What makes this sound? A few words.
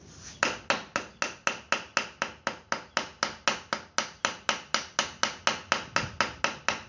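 knife chopping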